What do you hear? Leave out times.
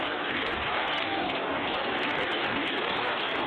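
Many demolition derby cars' engines running and revving at once in a loud, unbroken racket, their pitches wavering up and down.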